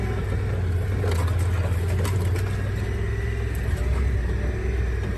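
Off-road vehicle driving along a rough farm track: a steady low engine rumble, with a faint whine and scattered knocks and rattles from bumps.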